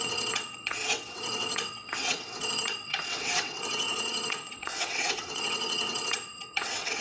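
Rotary dial of a 233G three-slot payphone being pulled round and released digit after digit, each return a quick run of clicks with short pauses between the digits.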